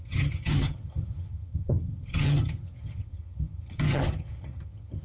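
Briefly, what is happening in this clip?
Kitchen knife slicing through a Japanese long onion (negi) on a cutting board.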